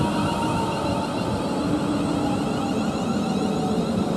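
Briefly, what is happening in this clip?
British Rail Class 360 Desiro electric multiple unit moving slowly along the platform: the whine of its electric traction equipment, several faint tones that glide slowly, over a steady rumble of wheels on the rails.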